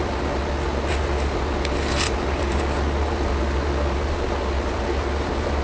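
Brief scraping rustles about one and a half seconds in as a metal hydraulic pump housing section is handled and set down on cardboard, over a steady low background hum, with a small click near the end.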